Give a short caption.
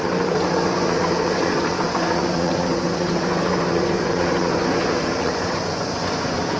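Steady drone of ship engines over the water, a few low humming tones held over an even hiss.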